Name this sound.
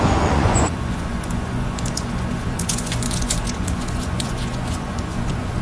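paper pages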